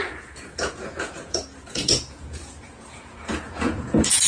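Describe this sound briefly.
A pizza-cutter wheel cutting through a crisp stuffed flatbread (mtabga) on a wooden cutting board: short crunches, scrapes and clicks.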